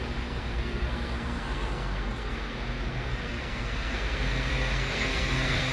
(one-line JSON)
{"title": "Paris soundwalks in the time of COVID-19 - Thursday night soundwalk in Paris in the time of COVID19: Soundwalk", "date": "2020-10-15 22:07:00", "description": "Thursday, October 15th 2020: Paris is scarlett zone fore COVID-19 pandemic.\nWalking from Conservatoire Supérieure de Musique et de Danse de Paris to Gare du Nord to airbnb flat. Wednesday evening was announced the COVID-19 curfew (9 p.m.- 6 a.m.) starting form Saturday October 17 at midnight. This is -3 night before.\nStart at 10:07 p.m. end at 10:42 p.m. duration 35’23”\nAs binaural recording is suggested headphones listening.\nBoth paths are associated with synchronized GPS track recorded in the (kmz, kml, gpx) files downloadable here:\nFor same set of recordings go to:", "latitude": "48.89", "longitude": "2.39", "altitude": "59", "timezone": "Europe/Paris"}